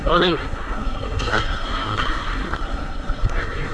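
Sea water lapping and sloshing around a camera held at the surface, over a low wind rumble. A short voice sound comes near the start, and a brief splashy burst follows about one and a half seconds in.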